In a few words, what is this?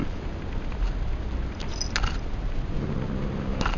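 plastic container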